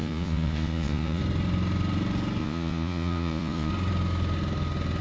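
A small motorboat's engine running steadily at low speed: a low, even drone with a faint high whine over it.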